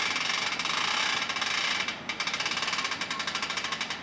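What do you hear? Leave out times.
Railroad air brakes venting.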